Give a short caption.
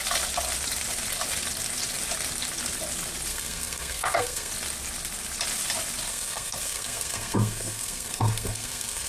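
Oil sizzling in a non-stick frying pan as shallots, garlic and red chillies fry and are stirred with a spatula, with a few sharp knocks of the utensil against the pan.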